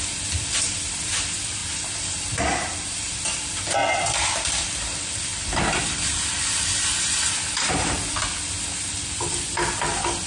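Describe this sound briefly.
Grated potato galette sizzling steadily in olive oil in a frying pan, with scattered clinks and knocks of utensils against the pan and counter.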